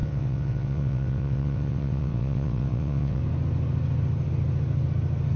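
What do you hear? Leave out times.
Peterbilt semi truck's diesel engine pulling steadily, with a constant low hum and a thin high whine.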